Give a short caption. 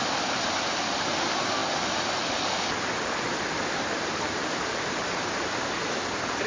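Fountain jets splashing into a shallow pool.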